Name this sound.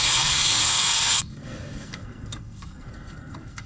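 hiss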